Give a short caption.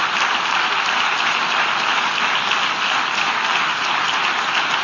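Sustained applause from a large audience.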